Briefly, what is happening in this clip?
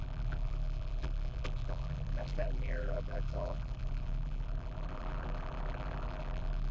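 Roll-off truck engine running steadily, heard from inside the cab as an even low hum.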